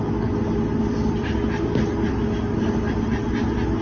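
A small makeup container is handled, with one sharp click about two seconds in over a steady low hum.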